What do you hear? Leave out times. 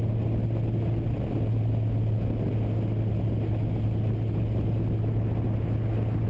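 Naturally aspirated K24 2.4-litre inline-four in a Honda Fit at a steady highway cruise, giving one steady low engine drone. Heard from a camera mounted on the outside of the car, with heavy wind and road noise.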